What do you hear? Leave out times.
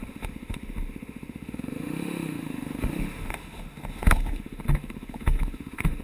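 Four-stroke dirt bike engine running at low speed, its note rising and falling with the throttle over a rocky trail.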